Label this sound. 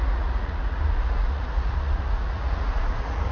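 traffic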